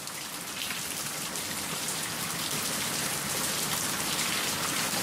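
Steady rain falling on a surface, with scattered individual drops, fading in gradually.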